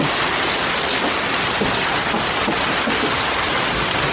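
Steady rain falling, with a few soft, dull knocks scattered through it.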